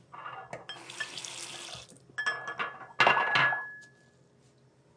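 Tap water running into a bathroom sink for about a couple of seconds. This is followed by a few light clicks and then a loud clink of a small ceramic bowl against the sink, which rings out for about a second.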